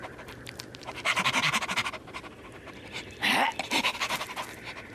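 A puppy panting in quick breaths, in a few short spells, the loudest one a little past halfway.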